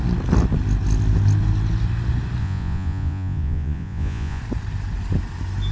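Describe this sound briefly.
Diesel engines of six-wheel dump trucks running and revving as they manoeuvre, the engine pitch rising and falling several times.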